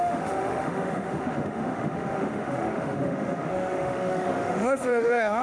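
Steady street traffic and road noise heard while riding a bicycle along a city road, with a brief voice about five seconds in.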